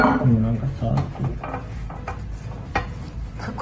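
Oiled kitchen paper wiping round the hollows of a takoyaki pan, with a few light knocks and clinks of cookware spread through.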